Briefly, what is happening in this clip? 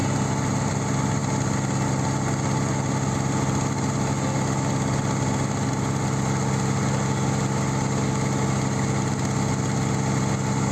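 Two three-cylinder diesel tractor engines, a Swaraj 855 and a New Holland 3630, running hard under full load as they pull against each other in a tug-of-war.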